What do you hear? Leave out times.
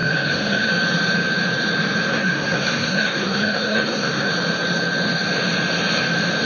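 Jakadofsky model gas turbine of a scale Scout radio-controlled helicopter spooling up on the ground.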